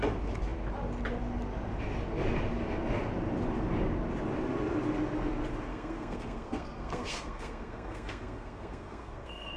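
Interior of a Ganz KCSV6 tram standing at a stop with its doors open: a steady hum with a few scattered knocks and steps. Near the end a high, evenly pulsing beep starts, the tram's door-closing warning.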